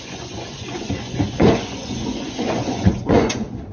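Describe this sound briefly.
Water running steadily from a kitchen faucet into a sink.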